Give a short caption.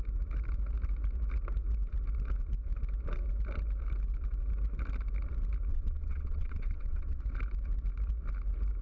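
Steady wind rumble on a bike-mounted action camera riding a rough dirt and gravel track, with tyre noise over the stones and short knocks and rattles from bumps.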